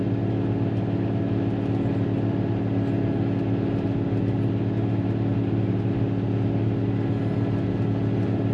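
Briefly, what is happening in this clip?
Cat motor grader's diesel engine running steadily, heard from inside the cab: a constant low drone that does not change in pitch or pace.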